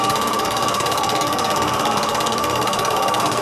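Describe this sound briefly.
Film projector running.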